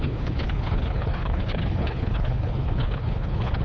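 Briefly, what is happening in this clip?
Heavy wind noise on the action camera's microphone over the steady running of a Royal Enfield Hunter 350's single-cylinder engine at cruising speed.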